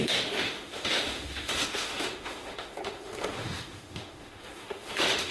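Thin chestnut-wood basket splints clacking and scraping against each other as they are laid and woven into a basket base: irregular light knocks and rustles, with a busier cluster near the end.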